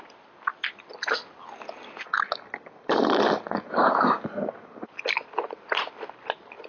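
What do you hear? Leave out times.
Close-miked eating of spicy fire noodles: instant noodles are slurped in and chewed, as a dense run of wet, irregular mouth clicks broken by several longer slurping stretches.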